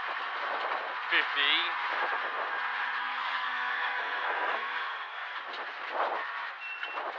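Rally car engine running at speed on a gravel stage, heard from inside the cabin, with road and gravel noise throughout. A co-driver's short pace-note call comes in about a second in.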